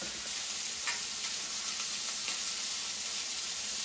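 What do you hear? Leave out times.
Food frying in a pan on the cooktop: a steady sizzle, with a few faint clicks.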